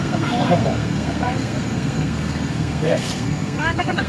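Brief, faint snatches of people's voices over a steady low rumble.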